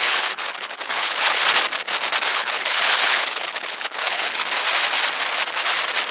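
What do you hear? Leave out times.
Bicycle tyres rolling over grass and a dirt track.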